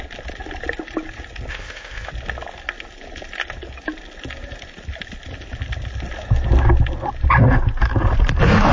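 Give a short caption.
Underwater sound picked up by a submerged camera: a steady muffled water rumble.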